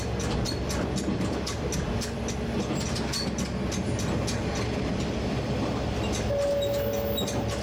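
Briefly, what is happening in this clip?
Diesel railcar running along the track, heard from the driver's cab: a steady rumble of engine and wheels.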